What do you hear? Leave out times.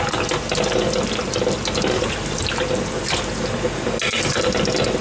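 Water sloshing and dripping in a small pan as pieces of boiled food are scooped out by hand and with a ladle, with short clinks of the utensil against the metal pan.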